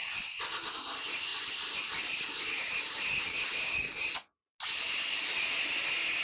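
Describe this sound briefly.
A 20-volt cordless drill boring into the dryer's sheet-steel panel with a loud, high-pitched squealing that hurts the ears.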